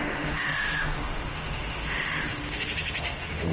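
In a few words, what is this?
bird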